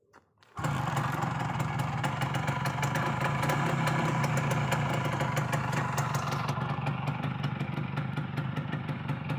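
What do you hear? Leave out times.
A refitted Kawasaki KB100's two-stroke single-cylinder engine running.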